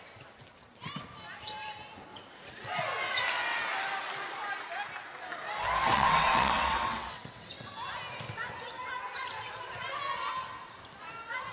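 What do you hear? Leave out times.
Live court sound of an indoor netball match: players' shouted calls and trainers squeaking on the wooden court floor.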